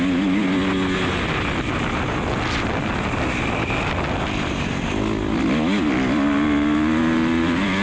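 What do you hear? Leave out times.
Motocross bike engine heard close up from the rider's own camera, revving up hard and dropping back again in four long surges as the bike accelerates down the straights and backs off for the turns.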